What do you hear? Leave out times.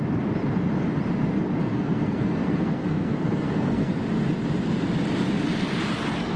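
Steady rumble of a passing train with a diesel locomotive's engine drone.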